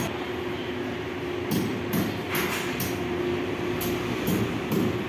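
Construction site noise: a steady machine hum with a run of sharp knocks, about two a second, starting a little over a second in and loudest near the end, like hammering.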